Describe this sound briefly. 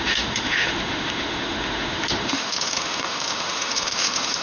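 Irregular small metallic clicks and clinks of a stereogram's amplifier chassis being handled and fitted back into its front plate, with parts on the control shafts being worked by hand.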